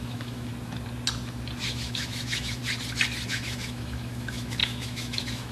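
Hands rubbing briskly back and forth against each other, a quick scratchy rustle of skin on skin lasting about three seconds, preceded by a few faint wet mouth clicks from licking the fingers.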